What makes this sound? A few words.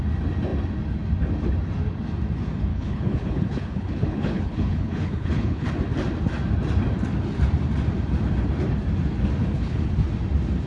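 freight train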